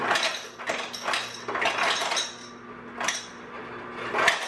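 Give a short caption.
Refrigerator door ice dispenser dropping ice into a drinking glass.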